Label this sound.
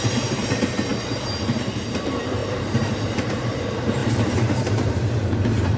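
freight train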